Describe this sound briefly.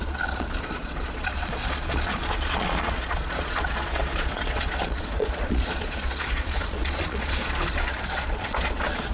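Saanen kid goats eating pellets from plastic bowls: irregular crunching and small clicks as their muzzles knock about in the bowls, over a steady low hum.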